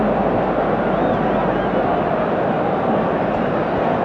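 Large football stadium crowd of tens of thousands, a steady noise of many voices with no single sound standing out.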